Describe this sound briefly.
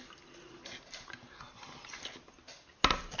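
A metal fork clinking and scraping against a plastic microwave-meal tray on a plate.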